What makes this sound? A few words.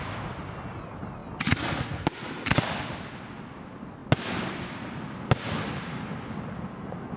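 fireworks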